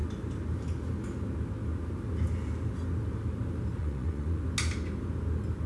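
Steady low rumble, with faint scrapes and one sharp metal clink about five seconds in, from steel tyre irons prying a motorcycle tyre bead over the rim.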